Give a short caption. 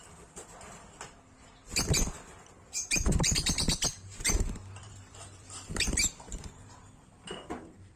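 A flock of peach-faced lovebirds in a cage chattering in short, sharp, high-pitched chirps and squeaks.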